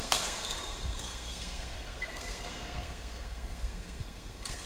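Badminton racket striking a shuttlecock with a sharp crack about a third of a second in, followed by short high squeaks of shoes on the court floor. A steady low hum runs underneath.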